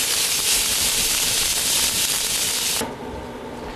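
Frying pan of chopped garlic, tomatoes and hot pepper in olive oil sizzling while flaming over a gas burner: a steady loud hiss that cuts off suddenly about three seconds in, leaving quiet kitchen room tone.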